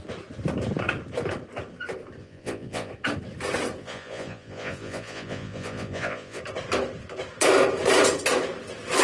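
Scattered knocks and clicks of tools and parts being handled during truck repair work, with two louder rasping noises near the end.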